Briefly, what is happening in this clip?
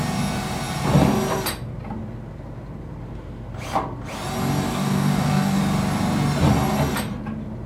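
Cordless drill boring holes into the steel of an Oklahoma Joe Highland offset smoker to mount LavaLock lid latches. A few short trigger pulls come first.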